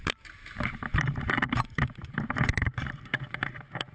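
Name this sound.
ice hockey game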